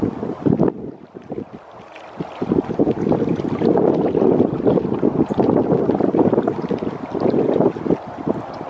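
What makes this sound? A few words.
wind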